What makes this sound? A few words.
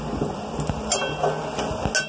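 cookware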